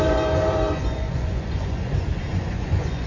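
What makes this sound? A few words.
locomotive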